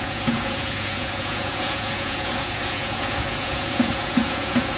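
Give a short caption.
Bean sprouts and glass noodles sizzling in a frying pan, stirred and turned with a wooden spatula, with frequent light knocks and scrapes of the spatula against the pan.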